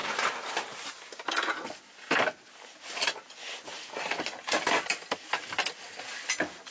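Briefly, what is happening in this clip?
Metal kitchenware being handled: irregular clinks and knocks as mugs, a stainless drip kettle and utensils are picked up and set down.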